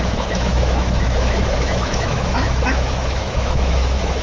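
Ducks quacking, two short calls about two and a half seconds in, over the steady rush of stream water spilling over a small weir.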